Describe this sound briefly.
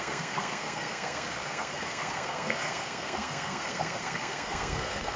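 Steady rush of a forest stream and waterfall, water pouring and splashing over rocks.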